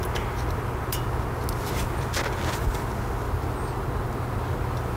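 A few faint, short clicks and taps of a small hand tool against a brake caliper, over a low steady hum.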